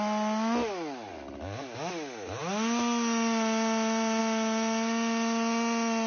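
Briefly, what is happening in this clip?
Top-handle chainsaw running at full throttle as it cuts through logs, with a steady high pitch.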